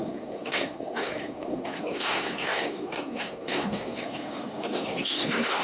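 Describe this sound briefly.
Steel surgical instruments (forceps and hemostats) clicking and clinking, with scattered sharp metallic clicks and a few short stretches of softer noise between them.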